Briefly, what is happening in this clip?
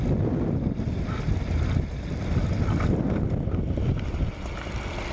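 Wind rushing over the microphone of a weight-shift ultralight trike on a low approach, with its engine running underneath.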